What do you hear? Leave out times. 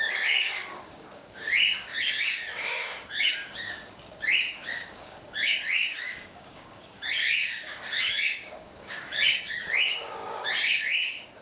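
Pet birds in an aviary chirping and squawking over and over.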